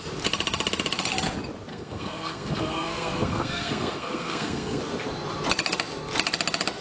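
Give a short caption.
Hydraulic breaker on a battery-electric mini excavator firing in short bursts of rapid, even blows against a rock.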